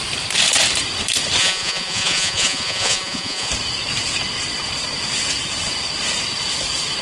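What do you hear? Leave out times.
Insects droning steadily in a high tone.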